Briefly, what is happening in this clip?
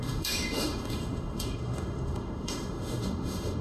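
A metal fork clinking and scraping against a large stainless steel plate of noodles, in a handful of separate knocks.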